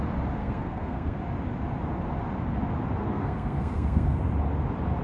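Railway level crossing warning bell ringing in a steady repeating pattern, faint against a low rumble.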